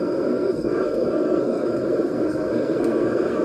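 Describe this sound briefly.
Honeybees humming steadily at the hive entrances, with a few faint clicks as the metal bee smoker is handled.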